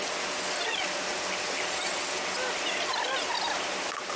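Cow being hand-milked into a steel bucket: a steady hiss of milk streams squirting into the pail. Short faint chirping calls sound over it, and there are a couple of sharp clicks near the end.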